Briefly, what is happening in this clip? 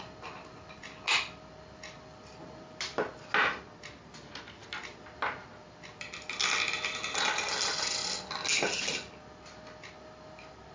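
Small metal parts (bolts, washers and steel rods) clicking and knocking against a plastic base and a wooden tabletop as a drill guide is assembled by hand, as irregular separate clicks with two longer stretches of scraping and rustling.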